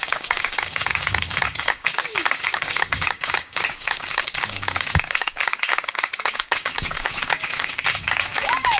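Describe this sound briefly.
Audience applauding.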